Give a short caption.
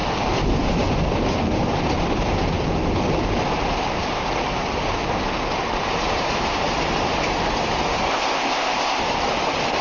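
Heavy rain pouring down steadily.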